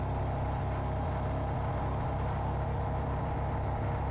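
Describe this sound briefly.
Royal Enfield Himalayan's single-cylinder engine running steadily while the motorcycle rides at a slow, even pace, with no revving up or down.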